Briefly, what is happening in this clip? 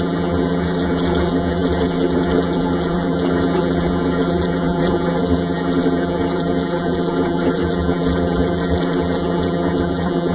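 An engine running steadily at a constant speed.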